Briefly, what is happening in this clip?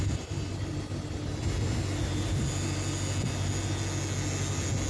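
Pen-style rotary tattoo machine running steadily while needling ink into skin, a constant low buzz.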